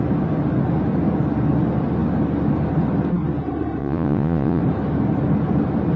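Steady low rumbling noise, like a vehicle running, with no changes or distinct events.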